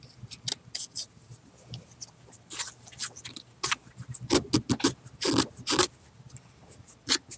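Knife blade shaving a wooden chopstick while carving a crochet hook: a series of short, irregular scraping strokes, the louder ones about four to five and a half seconds in and near the end.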